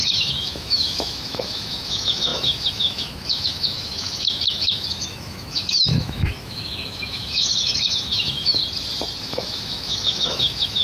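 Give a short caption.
Small birds chirping and singing in quick, high-pitched trilled phrases that repeat over and over.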